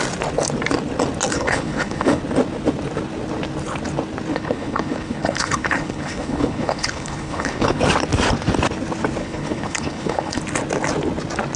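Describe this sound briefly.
Close-miked biting and chewing of whole-wheat bread slices spread with jam and peanut butter.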